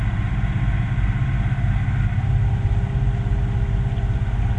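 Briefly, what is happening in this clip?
A small boat's motor running steadily under way, a loud low rumble with a faintly drifting hum. Brief bursts of hiss break through.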